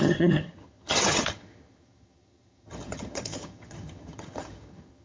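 Plastic craft packets rustling and crinkling as they are handled: a short crinkle about a second in, then faint scattered rustles and light taps.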